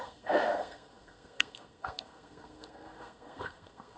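A breath near the start, then a few faint clicks and rustles of hands shifting their grip on a freshly caught pike.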